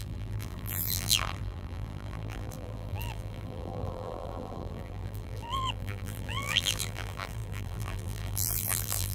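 Short high-pitched squeals, three or four of them, come from a dog and a baby monkey at rough play, about three, five and a half and six and a half seconds in. Brief bursts of rustling noise come near the start and near the end.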